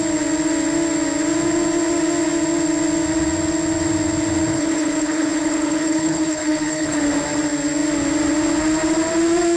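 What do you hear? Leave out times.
Quadcopter's electric motors and propellers whining steadily, heard close up from a camera mounted on the craft.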